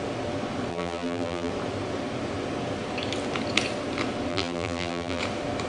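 Cap being screwed onto a plastic drink bottle: a quick run of sharp plastic clicks and crackles for about two and a half seconds, starting about three seconds in, over a steady background hum.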